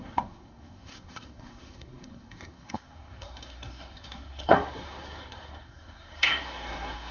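Knocks and clatter of heavy pine timber being handled and set down on a workbench frame, with a few light clicks and two sharp knocks about four and a half and six and a half seconds in.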